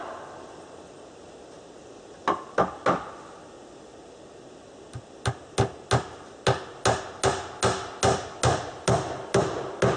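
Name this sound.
hand saw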